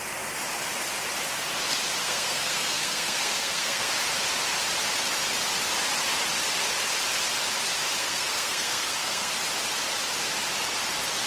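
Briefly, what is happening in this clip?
Heavy cloudburst.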